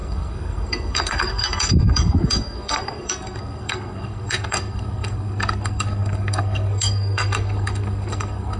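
Irregular metallic clicks and taps of a T-handle socket wrench being worked on a fitting of a brush cutter's two-stroke engine head, with one heavy thump about two seconds in. A faint low hum runs underneath.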